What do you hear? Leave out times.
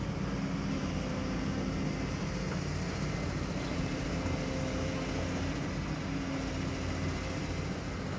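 Diesel engines of hydraulic excavators working, with a dump truck standing by, running steadily.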